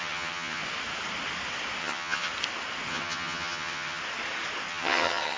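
Steady rain falling, with scattered drops ticking sharply close by. A brief louder rush of noise comes about five seconds in.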